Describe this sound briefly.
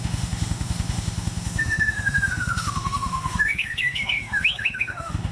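White-rumped shama (murai batu) singing in bursts: short phrases.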